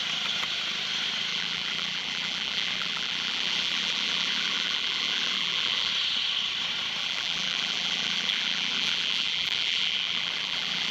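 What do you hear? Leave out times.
Go-kart engines running steadily at racing speed, heard from on board one kart with other karts close ahead.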